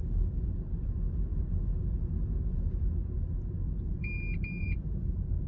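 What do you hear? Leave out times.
Steady low rumble of a road vehicle's engine and tyres while driving, heard from inside, with a few scattered knocks.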